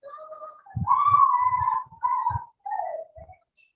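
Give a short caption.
A cat meowing, about six short meows in a row, some bending in pitch, heard through a video-call connection.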